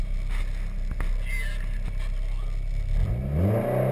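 Toyota MR2's engine idling steadily, then revved up near the end, rising in pitch.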